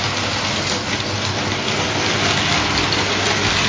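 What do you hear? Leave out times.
N gauge model trains running on the layout's track: a steady whirr and rumble of the small locomotive motors and wheels on the rails, with a constant low hum underneath.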